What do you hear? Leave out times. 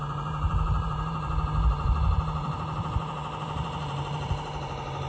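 A steady, even engine hum, like a small engine idling off in the distance.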